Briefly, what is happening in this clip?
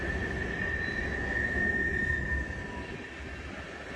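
Empty railroad tank cars of a freight train rolling past on the rails, a steady rumble of wheels and cars, with a high squeal from the wheels that swells and fades several times.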